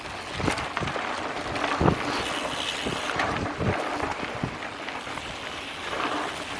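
Wind rushing over the microphone as a mountain bike rolls downhill on a dirt trail, with a few dull knocks from the bike jolting over bumps.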